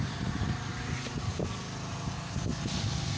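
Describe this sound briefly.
A steady low mechanical hum, like an engine running.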